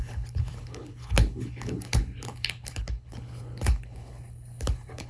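Trading cards being handled and sorted on a tabletop: scattered light taps and clicks with soft crinkles of plastic.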